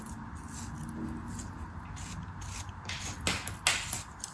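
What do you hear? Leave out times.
Thin metal blade slicing through kinetic sand, a series of faint scratchy strokes at uneven spacing.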